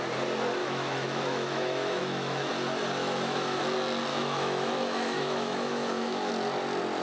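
Gasoline engine of a Chevrolet pickup running hard and steady at high revs under heavy load as it pulls a weight-transfer sled.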